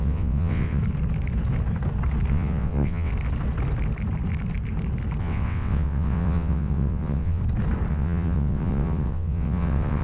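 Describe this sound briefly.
Constant wind buffeting on the microphone during a fast mountain-bike descent, mixed with the tyres on dirt and the bike rattling and knocking over rough ground.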